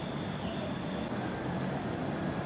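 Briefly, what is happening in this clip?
Insects chirring steadily in a tropical garden, a continuous high-pitched drone.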